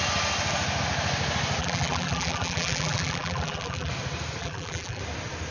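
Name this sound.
engine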